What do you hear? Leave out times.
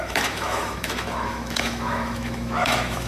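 A metal spoon scraping and clinking against a plastic bowl and a blender jar while a chili paste is scraped out and mixed into cut radish, with sharp clinks now and then.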